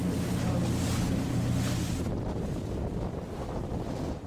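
Tour boat under way: the engine drones steadily under the rush of the wake and wind buffeting the microphone. A little over two seconds in, the engine hum and the hiss fade, leaving rough wind and water noise.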